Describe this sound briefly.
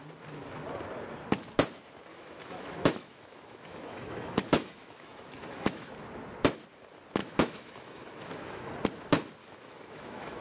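A 25-shot fireworks cake (China Red Nakin Fire, CR5029) firing shot after shot.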